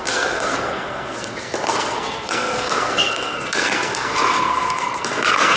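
Pickleball paddles striking a hard plastic ball during a rally: a run of sharp pops, faster and loudest near the end as the players volley at the net. The pops ring in a large hall.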